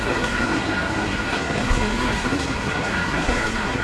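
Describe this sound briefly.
Freight train rolling past, its wheels clattering over the rail joints, with a steady high-pitched tone over the rumble.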